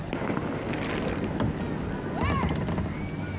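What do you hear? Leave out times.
Knocks, clicks and small splashes of paddling and tackle handling in a kayak.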